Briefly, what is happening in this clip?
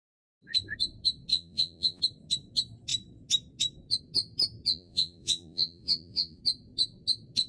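Bayeman bird giving its 'ngepik' call.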